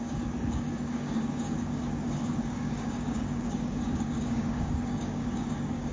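Steady low mechanical hum with a held low tone, like a small motor or fan running.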